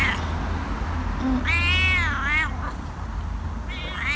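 A ginger-and-white cat meowing repeatedly: three drawn-out meows that rise and fall in pitch, about two seconds apart.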